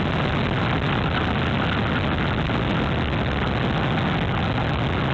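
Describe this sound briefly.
Motorcycle riding at road speed: the engine runs steadily under a heavy, even rush of wind on the microphone.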